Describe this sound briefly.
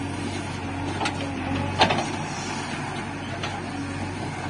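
JCB 3DX backhoe loader's diesel engine running steadily while the backhoe works, with a humming tone that comes and goes.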